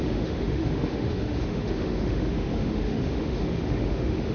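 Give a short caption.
Steady low rumble of warehouse machinery, with a few faint clicks from packing work.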